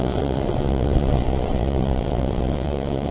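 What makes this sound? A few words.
ocean waves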